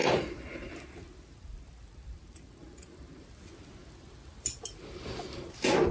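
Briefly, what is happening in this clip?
Gloved hands handling a thin strip of Plastigauge and its paper sleeve.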